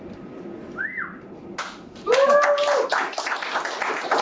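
Audience applause with a short whistle about a second in, then clapping breaking out about two seconds in with a whooping cheer, carrying on to the end.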